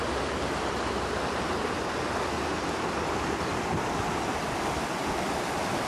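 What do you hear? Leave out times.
Muddy floodwater rushing through a swollen wadi over stones and scrub: a steady, loud rush of water.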